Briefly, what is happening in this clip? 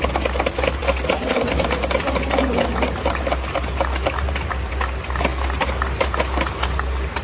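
Arena crowd clapping.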